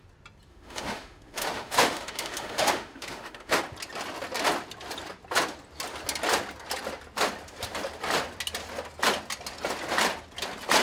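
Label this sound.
costume rattle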